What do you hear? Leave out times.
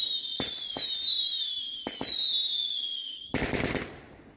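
Weco Matrix firework battery firing its tubes.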